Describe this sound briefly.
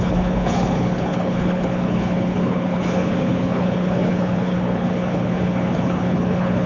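A steady low hum over an even background hiss, unchanging throughout: the room tone of a large hall, with no distinct events.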